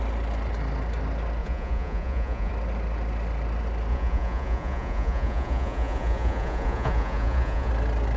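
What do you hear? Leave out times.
Farm utility vehicle's engine idling steadily.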